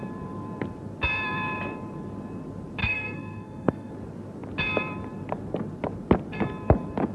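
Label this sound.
church bell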